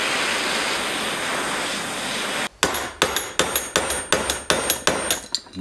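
A propane torch flame hissing steadily on a rusted door hinge pin, then about two and a half seconds in it stops and a hammer strikes the metal about ten times in quick succession, roughly three blows a second, trying to drive out the seized hinge pin, which does not move.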